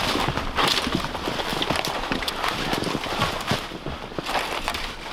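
Footsteps crunching through snow in a run of short, uneven crunches, with brush brushing against clothing.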